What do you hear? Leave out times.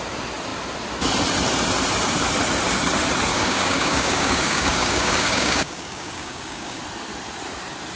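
Small waterfall splashing onto rocks.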